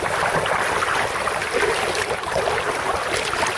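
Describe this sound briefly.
Water rushing and splashing along the hull of a sailing duck punt moving through choppy water: a steady hiss broken by small irregular splashes.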